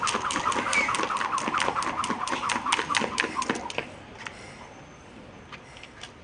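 Jump ropes slapping rapidly on concrete, several ropes at once, about five or six slaps a second, with a warbling sound alongside. About four seconds in the skipping stops, leaving a quieter city background with a few scattered light clicks.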